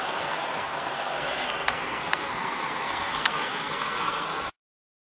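Steady outdoor background hiss with a few faint, short high clicks in the second half. It cuts off suddenly to silence about four and a half seconds in.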